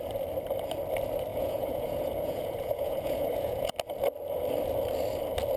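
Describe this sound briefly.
Steady, muffled rush of wind and rolling noise picked up by a camera on a cyclocross bike's handlebars as it rides over a grass course. A few brief gaps break the noise along the way.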